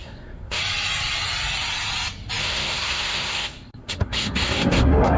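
Aerosol can of Flex Seal rubber coating spraying: a short puff, then two long even hisses of about a second and a half each with a brief break between, followed by a few light clicks.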